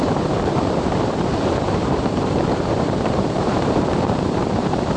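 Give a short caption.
Wind buffeting the camera microphone at riding speed over the steady running of a BMW K1300S motorcycle's inline-four engine.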